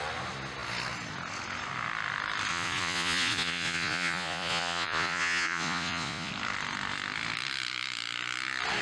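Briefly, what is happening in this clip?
Motocross dirt bikes racing on the track, engines revving up and down through the gears, the sound swelling and fading as bikes pass.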